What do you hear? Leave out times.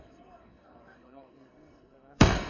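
Daytime firework burst high in the air.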